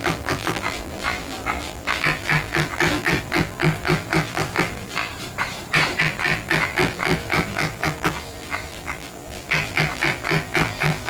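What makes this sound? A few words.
chisel and mallet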